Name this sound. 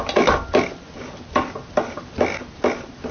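lathe chuck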